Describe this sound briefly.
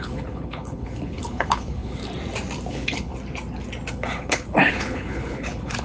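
A person chewing food, with scattered small clicks and crunches, while plastic forks click and scrape against a foam takeout container.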